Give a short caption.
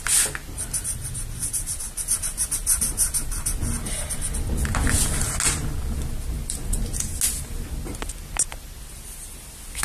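Felt-tip pen rubbing on paper in short scratchy strokes while colouring in, with a few sharp clicks and taps.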